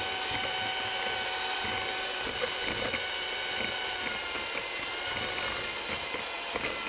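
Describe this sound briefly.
Electric hand mixer running, its beaters whisking eggs and flour into cake batter in a glass bowl.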